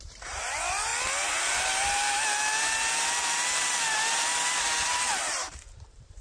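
Parkside PKSA 40-Li A1 dual-battery cordless chainsaw's electric motor spinning up with a rising whine, running steadily while cutting through a thin branch, then winding down and stopping about a second before the end.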